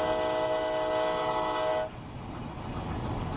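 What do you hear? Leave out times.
CSX ST70AH locomotive's air horn sounding a chord in four blasts, long, short, long, short, over the steady rumble of a car pacing the train.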